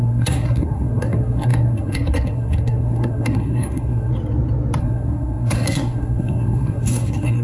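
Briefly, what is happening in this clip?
Small metal parts (terminals, a washer and nuts) handled on the stamped-steel back plate of an instrument cluster: scattered light clicks and taps, with a few sharper clicks, over a steady low hum.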